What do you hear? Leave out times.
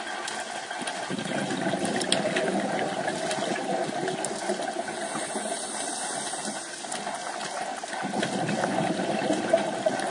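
Underwater sound on a dive camera.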